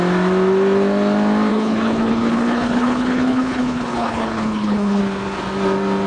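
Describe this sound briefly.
Honda VTEC four-cylinder engine of a Lotus Elise S1, heard from inside the cabin while it is driven hard on track.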